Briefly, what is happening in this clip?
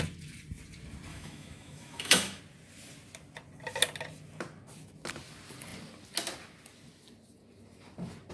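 Hotel room door being unlocked and opened with a key card.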